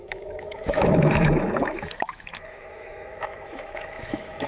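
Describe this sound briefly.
Water sloshing and gurgling around an underwater camera just below the surface, with scattered small clicks.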